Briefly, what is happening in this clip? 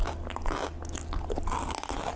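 Close-miked eating.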